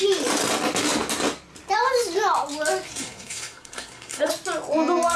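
Children's voices talking and exclaiming, with a brief rattle of Beyblade spinning tops clattering on a plastic tub lid about half a second in.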